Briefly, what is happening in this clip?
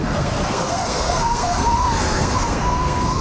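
Electric dirt bike's motor whine, rising and falling in pitch as the rider works the throttle, over a heavy rushing rumble of wind on the microphone.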